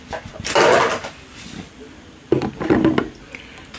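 Toiletry bottles being handled and set down: a brief clatter about a second in, then a few light knocks and clicks near three seconds.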